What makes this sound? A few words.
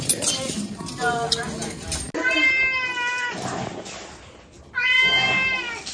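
cat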